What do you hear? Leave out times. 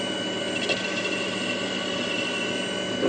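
CNC lathe boring out an aluminium turbo compressor housing to take a larger compressor wheel.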